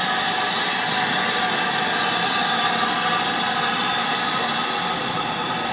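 BR Standard class 4MT 2-6-4 tank steam locomotive pulling away with its train: a steady, loud rush of escaping steam with several steady tones through it, no separate exhaust beats.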